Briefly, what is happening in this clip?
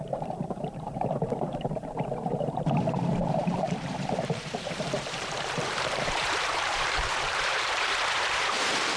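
Waterfall pouring into a rocky pool.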